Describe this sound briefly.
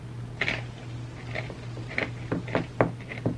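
Close-up eating sounds: a metal spoon scraping and clinking in a glass bowl of ice cream sundae, with chewing and mouth clicks.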